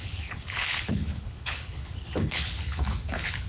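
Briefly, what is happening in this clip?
Microfiber towel being wiped by hand over car paint, faint rubbing strokes with a few soft thumps in between.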